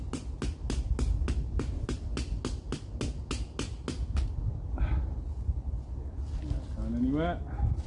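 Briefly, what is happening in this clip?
A peg being hammered into the forest floor with the back of a saw.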